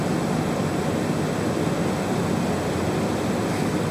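Steady, even hiss of room tone in a seminar room, with no distinct events.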